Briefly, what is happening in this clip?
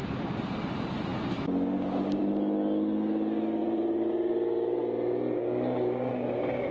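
Car engines and exhaust.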